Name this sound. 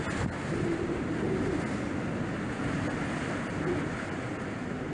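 wind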